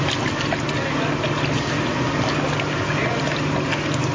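A steady low hum, with scattered light clicks and taps of a metal spoon stirring a red paste in a plastic jug.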